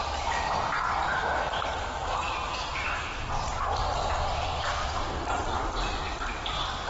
Chassal, France - Chassal underground quarry
In this village of the Jura area, there's a small marble underground quarry. The square room includes a lake. This is here the pleasant sound of drops falling into the lake, some drops falling directly on the microphones, and also a few sounds from the outside as the room is not very huge.